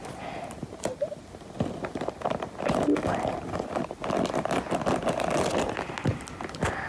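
Wrapping paper crinkling and rustling as it is folded and pressed around a present, a dense run of small crackles.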